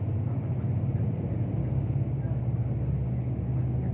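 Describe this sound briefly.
Steady engine drone and road noise heard from inside a moving road vehicle travelling along a highway, with a low hum that holds even throughout.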